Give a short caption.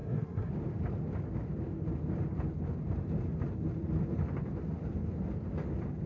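Narrow-gauge train running: a steady low rumble from the Motor Rail & Tramcar Co locomotive and its wagons on the rails.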